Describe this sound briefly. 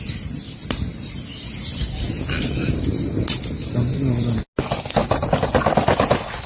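Insects chirping steadily in the background, with scattered sharp clicks and knocks.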